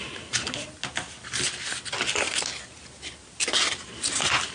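A sheet of letter-size paper rustling and crinkling as it is folded and creased by hand, in short irregular bursts, with a couple of louder crackles near the end.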